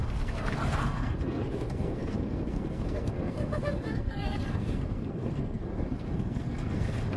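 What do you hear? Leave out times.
Steady wind rumble on the microphone of a moving amusement-ride car.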